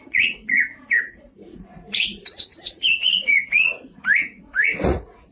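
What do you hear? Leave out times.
A caged cucak ijo (green leafbird) singing in loud bursts of rapid chirping, whistled notes, most sliding downward, broken by short pauses.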